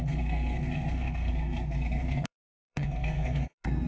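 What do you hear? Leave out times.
Engine of a lifted square-body Chevrolet pickup running steadily, loud and mostly low-pitched.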